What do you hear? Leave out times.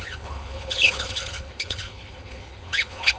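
Budgerigars chirping and warbling in repeated bursts of quick, chattering notes, the mating-time calls of a breeding pair, over a steady low hum.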